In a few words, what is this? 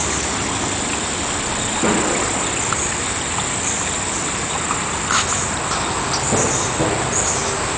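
insects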